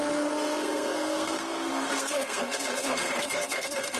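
Handheld immersion blender running in a tall cup, emulsifying egg, lemon and a stream of oil into mayonnaise. A steady motor hum for about two seconds, then the hum weakens and rapid wet clicking and spluttering takes over as the blade works the mixture.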